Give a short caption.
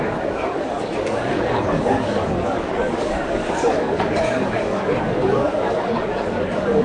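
Café ambience: many indistinct overlapping conversations blending into a steady murmur of chatter, with occasional faint clinks of crockery or cutlery.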